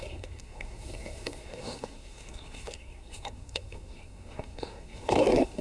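Clear plastic storage boxes being handled, with light clicks and rustles of plastic and damp paper as a wet paper negative is laid in a tray. About five seconds in there is one louder, brief plastic clatter.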